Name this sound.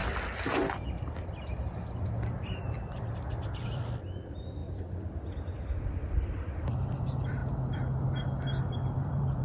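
footsteps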